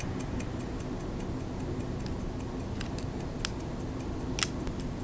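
Mechanical watch ticking rapidly and evenly, with a few louder clicks in the second half, over a faint low hum.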